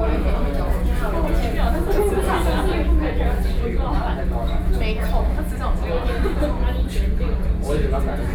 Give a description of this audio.
at McDonald's, High school students in dialogue, Sony PCM D50 + Soundman OKM II